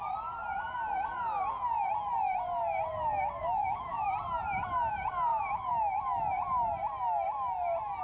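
Sirens of a passing police vehicle convoy. One gives a fast yelp, several pitch sweeps a second, over another's slow wail that rises and falls about every four seconds, with engine and traffic rumble beneath.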